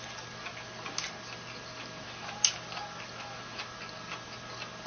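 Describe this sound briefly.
Close-miked chewing and mouth sounds of a person eating seafood-boil shrimp, with scattered sharp clicks.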